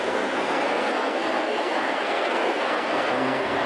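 Steady crowd noise from a large audience responding all at once to a show of hands.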